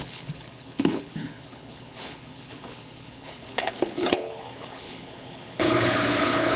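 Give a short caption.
Fish cake production machinery running with a steady mechanical noise.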